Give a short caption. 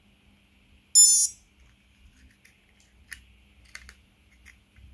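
Light clicks and taps of plastic as a Garmin Edge 1030 bike computer is handled and its loose new screen is lifted off the frame.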